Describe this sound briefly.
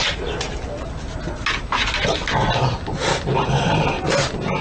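A French bulldog jumps up and paws at a wooden door. Its claws scratch and knock against the wood in a string of short sounds, with short noises from the dog in between.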